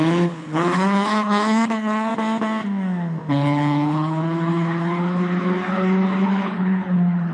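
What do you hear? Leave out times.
Peugeot 206 RC rally car's 2.0-litre four-cylinder engine driven hard on a tarmac stage, the revs climbing and dropping again and again with gear changes and braking.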